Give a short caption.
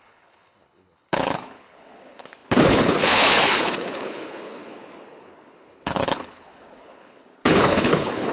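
A 49-shot, 1-inch fireworks cake firing in a fan.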